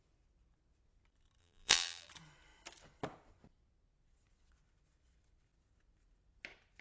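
Hand pop-rivet tool setting a rivet through leather: one loud, sharp snap as the rivet's mandrel breaks off, followed by a few lighter clicks and two more near the end.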